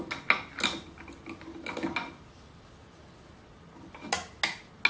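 A tap and tap wrench turned by hand to cut a thread in a steel Morse taper, giving short metallic clicks and clinks in three bunches: near the start, about two seconds in, and past four seconds. The tap is cutting freely, with no sign of binding.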